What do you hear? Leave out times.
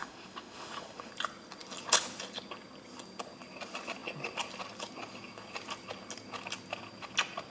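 A person chewing a mouthful of lo mein noodles and greens, with small crunches and mouth clicks throughout.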